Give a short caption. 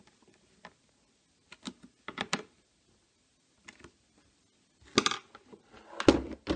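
Small screwdriver turning a screw into a coffee maker's plastic switch cover: scattered light clicks and ticks of the tool against the screw and housing.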